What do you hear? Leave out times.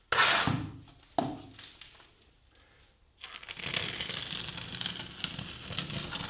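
Plastic smoothing trowel scraping across fresh plaster in a door reveal, in several long drawn strokes with pauses between them, broken by a few sharp clacks of the trowel.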